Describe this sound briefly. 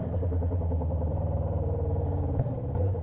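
Yamaha XJ6's 600 cc inline-four running through a 3-inch straight-pipe 4-into-1 exhaust while being ridden. The note rises and falls with the throttle and breaks briefly at a few gear changes.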